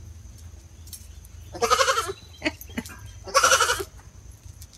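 A goat bleating twice, each call about half a second long with a quavering pitch, the calls about a second and a half apart.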